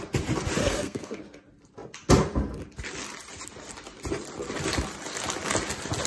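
Hands opening a cardboard box and unrolling a diamond-painting canvas from its paper wrap: the paper rustles and crinkles, with a short pause about one and a half seconds in and one sharp tap just after it.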